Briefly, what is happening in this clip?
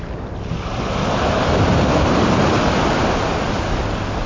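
Small sea waves breaking and washing up a sandy beach at the water's edge.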